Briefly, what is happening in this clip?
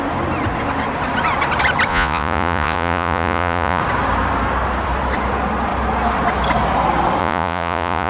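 Steady noise of passing road traffic that swells and fades, with a few brief bird chirps.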